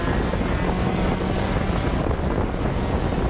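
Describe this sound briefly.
A four-cylinder race car's engine at racing speed, heard from on board over heavy wind and road noise. Its pitch climbs as it accelerates and drops back between climbs, several times over, as it works around the short oval.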